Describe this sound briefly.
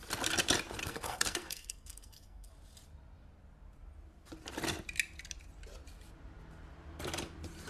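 Short bursts of plastic packaging and small die-cast toy cars being handled.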